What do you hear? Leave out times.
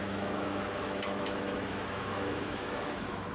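A nearby engine idling with a steady hum that shifts slightly in pitch, with a few short sharp clicks.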